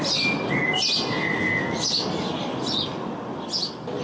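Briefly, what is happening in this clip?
House sparrows chirping: a run of short, sharp chirps repeated again and again.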